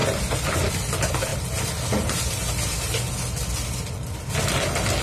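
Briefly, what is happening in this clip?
Kitchen handling noises: irregular clicks and rustles as gloved hands pull apart cooked chicken and handle a plastic bag over a pan.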